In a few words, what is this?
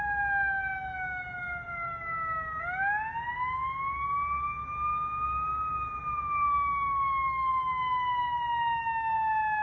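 siren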